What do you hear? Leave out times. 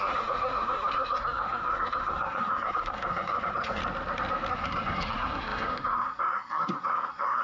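OO gauge model trains running on the track, with a steady motor whine throughout.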